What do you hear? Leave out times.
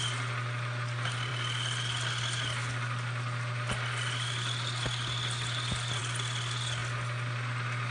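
Milling machine spindle running with a 5/8-inch end mill plunging into an aluminium block, over a steady motor hum.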